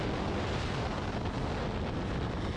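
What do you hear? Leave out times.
Rotax 125 DD2 EVO two-stroke kart engine running hard from the driver's seat over a steady rushing noise. Its pitch climbs and drops several times as the kart accelerates down straights and eases off for corners.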